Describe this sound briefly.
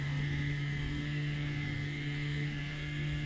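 Electric motor and propeller of a Slowstick RC plane, heard from on board.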